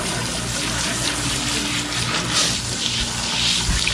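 Water spraying steadily from a garden hose's pistol-grip spray nozzle onto a small dog's fur while it is rinsed, splashing on a wet turf mat.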